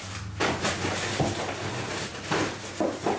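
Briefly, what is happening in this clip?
Handling noises on a work table.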